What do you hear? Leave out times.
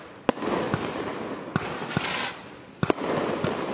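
Celtic Fireworks 'More Tea Vicar' 61-shot firework cake firing.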